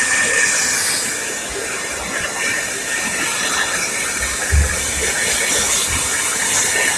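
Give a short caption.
Tresemme Salon Smooth Professional hair dryer running steadily, a rush of blown air with a thin high whine as it is worked through hair.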